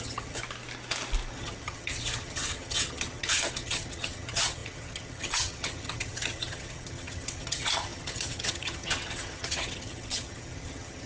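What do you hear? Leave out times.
Paper-foil sticker-pack wrappers crinkling and crackling irregularly as the packs are opened and the stickers handled by gloved hands, over a steady low electrical hum.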